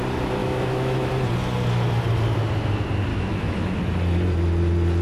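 Yamaha FJ1200's inline-four engine running under way on the road, with wind and road noise. Its note blurs briefly around the middle, then settles steady again, a little lower, from about four seconds in.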